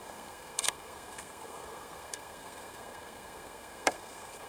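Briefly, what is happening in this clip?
Camera handling noise: a handful of sharp clicks and taps in small clusters.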